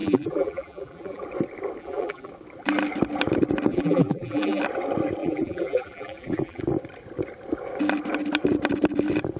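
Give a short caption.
Flowing stream water heard through a waterproof camera held under the surface: a muffled, gurgling rush with many small clicks and knocks. A low steady tone comes and goes several times.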